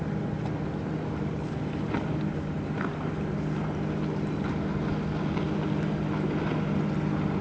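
Steady drone of a running motor, holding several low tones over a light hiss, with a few faint ticks.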